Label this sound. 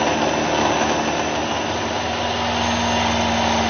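wood lathe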